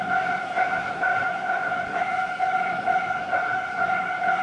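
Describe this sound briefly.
Railway level-crossing warning bell ringing in a steady, evenly repeating ding.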